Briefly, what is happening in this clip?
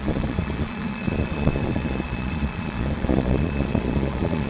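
Mobile crane's diesel engine running steadily with a constant low hum while it holds and swings a suspended railway carriage.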